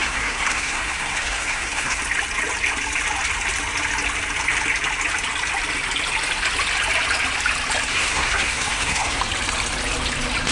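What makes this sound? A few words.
falling water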